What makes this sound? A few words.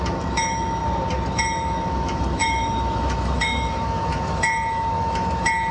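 locomotive bell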